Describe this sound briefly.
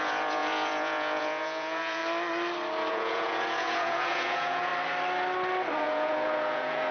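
Engines of several racing cars passing one after another through a corner, each engine's pitch rising and falling as the cars slow and accelerate, with engine sound present throughout.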